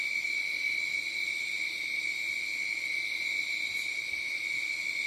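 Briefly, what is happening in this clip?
Steady, high-pitched chirring of crickets or similar night insects, holding one pitch throughout.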